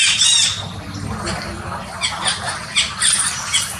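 High-pitched animal calls: two loud, arched squeaks right at the start, then a run of shorter, fainter chirps in the second half.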